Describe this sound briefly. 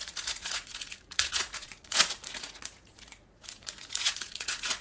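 Foil trading-card pack wrappers crinkling and tearing as the packs are ripped open by hand, in irregular crackly bursts.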